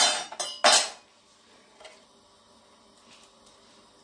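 Metal tongs rattling against a steel pot and an aluminium foil cup as a hot coal is set into the rice, with a sharp clink about a second in. Near silence follows for the last three seconds.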